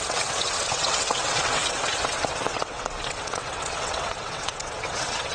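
Pakora batter deep-frying in hot oil in an aluminium pot: a steady dense sizzle with scattered crackles and pops, a little quieter from about halfway through.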